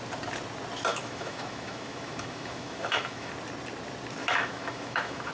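A few faint, sharp clicks and taps as a small circuit board and the hard plastic ear-cup housing of a hearing protector are handled, four of them spread over several seconds.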